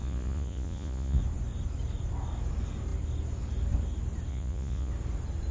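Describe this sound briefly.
Crickets chirping in a steady, rapidly pulsing chorus over a constant high insect drone.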